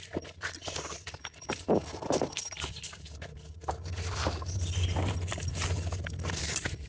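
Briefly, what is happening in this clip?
Footsteps pushing through leafy undergrowth.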